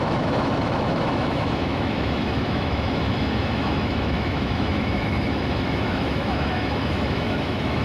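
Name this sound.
diesel locomotive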